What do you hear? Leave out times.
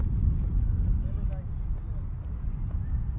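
Loud, steady low rumble on the microphone of a handheld camera moving outdoors, with a few faint clicks.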